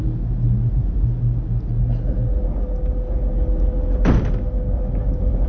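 Railway locomotive running with a steady low rumble and hum, its tone shifting higher about halfway through, and a single sharp bang a little over four seconds in.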